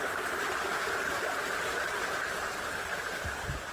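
Stream water rushing and gurgling steadily over stones, a constant hiss that fades slightly near the end.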